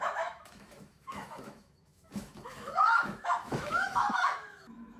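People laughing and exclaiming in short bursts, without clear words.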